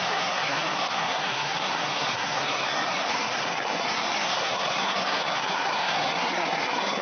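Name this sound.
helicopter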